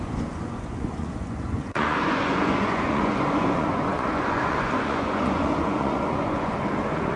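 Steady outdoor rumble and hiss of vehicle-like noise. About one and a half seconds in it drops out for an instant, then comes back louder and hissier.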